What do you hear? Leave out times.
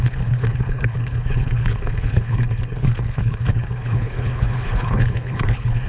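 Small off-road vehicle engine running steadily at a low, even pace, with frequent knocks and rattles as it rides over rough dirt trail.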